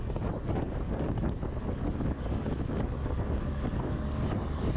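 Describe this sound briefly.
Strong gusty wind buffeting the microphone during a ride, a dense steady rumble. Underneath it is a faint whine that drifts slowly up and down in pitch.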